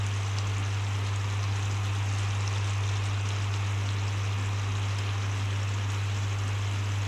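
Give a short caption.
Chicken stew simmering in a pan: a steady bubbling hiss of the sauce over a constant low hum.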